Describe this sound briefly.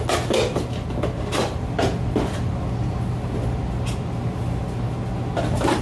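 Fishing reel boxes and plastic packaging being handled on a shop counter: scattered knocks, clicks and rustles, over a steady low hum.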